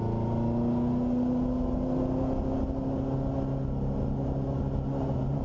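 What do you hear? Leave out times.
Triumph Dolomite Sprint race car's 16-valve slant-four engine heard from inside the cabin under hard driving, its note climbing through the revs and dropping back at each gear change or lift, several times over.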